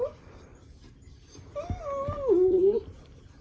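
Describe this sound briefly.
Small dog whining and grumbling in a run of pitched calls that swoop up and down.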